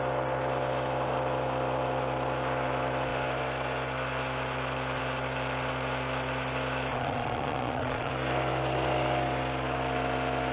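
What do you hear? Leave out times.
Sharp knee mill (Bridgeport-type) running, its spindle humming steadily while the carbide cutter mills a bevel into AR400 steel plate.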